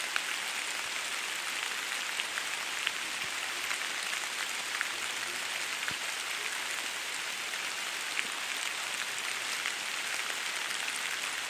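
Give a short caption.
Steady rain falling on the leaves of an oak forest, a constant hiss with scattered louder drops ticking.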